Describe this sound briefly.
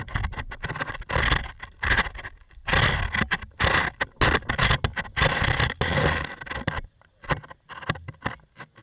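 Loud, irregular knocking, scraping and rustling as people climb out of a parked microlight trike with its engine stopped.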